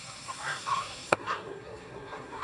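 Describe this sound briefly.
Knife working small fish on a thick wooden chopping board, with a few sharp knocks of the blade on the wood.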